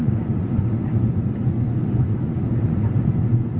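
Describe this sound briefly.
Steady cabin rumble of a Boeing 777-200ER in cruise-level flight, heard from a window seat over the wing: GE90 engine and airflow noise, low and unbroken.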